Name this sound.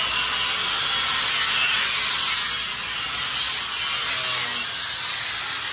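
tool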